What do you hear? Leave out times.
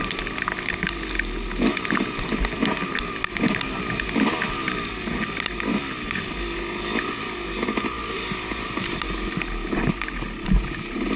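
Yamaha dirt bike engine revving up and down over and over as it is ridden hard, with frequent sharp knocks and clatter from the bike bouncing over rough ground.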